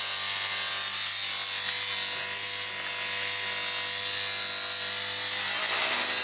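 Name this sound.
electric motor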